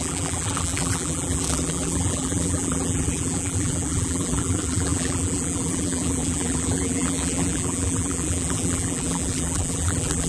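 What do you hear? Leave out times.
A motor running steadily, a low even hum, with a constant high hiss above it.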